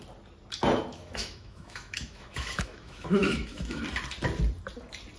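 Eating by hand: curried rice being squished between fingers, with chewing and mouth noises. There is a sharp knock about half a second in and short voiced sounds around three and a half seconds in.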